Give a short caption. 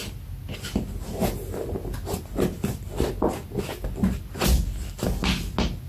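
Close-up handling sounds of putting on a black leather lace-up shoe and tying its laces: a string of short rustles, scrapes and clicks.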